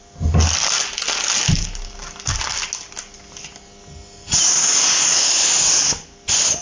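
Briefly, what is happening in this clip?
Aerosol spray paint can spraying in short bursts, speckling black over a white coat.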